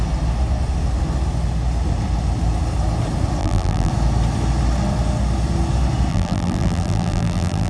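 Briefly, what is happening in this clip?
Heavy diesel engines of bulldozers and dump trucks running.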